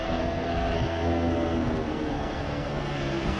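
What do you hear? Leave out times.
Suzuki LT80 ATV's small two-stroke single-cylinder engine running under a varying throttle, its pitch rising and falling over and over as it revs up and eases off.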